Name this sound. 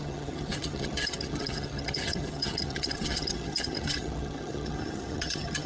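screwdriver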